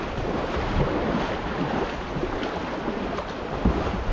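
Whitewater river rapids rushing as a steady, even noise, with wind on the microphone.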